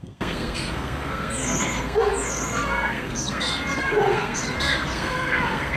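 Small birds chirping and calling, with quick high whistled glides, over a steady hiss that comes in abruptly less than half a second in. Just before it, a few short knocks.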